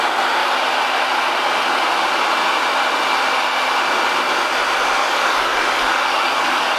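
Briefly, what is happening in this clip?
Handheld electric hot-air dryer running steadily: a constant whoosh of blown air with a low motor hum and a faint high whine. It is drying freshly brushed water-based ink on a wooden box to speed up the drying.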